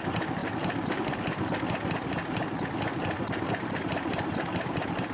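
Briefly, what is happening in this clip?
Vintage stationary farm engine (hatsudoki) running steadily with an even, rapid beat.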